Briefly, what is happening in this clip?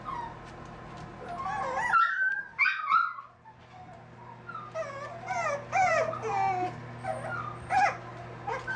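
Five-week-old miniature dachshund puppies whining in high cries that slide up and down.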